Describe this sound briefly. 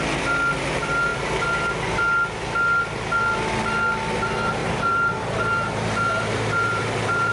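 A backup alarm on heavy track-construction machinery beeping over and over at an even rate, over the steady running of the machines' engines.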